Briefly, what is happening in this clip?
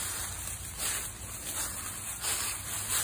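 Dry fallen leaves rustling and crunching underfoot as a toy poodle trots through a thick layer of them, an uneven run of crackles.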